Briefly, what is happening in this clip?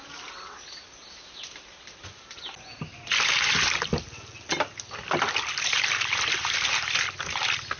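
Hands splashing and sloshing water in a plastic basin while washing food.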